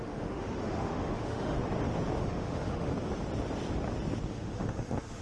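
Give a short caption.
Sea-Doo jetski cruising slowly over choppy sea: steady wind buffeting the microphone and water splashing along the hull, with the engine running underneath.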